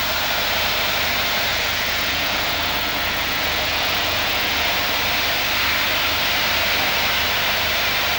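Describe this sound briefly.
Steady, loud hiss of a high-pressure blast-cleaning jet working on the viaduct's steel lattice girders, with a faint low hum beneath.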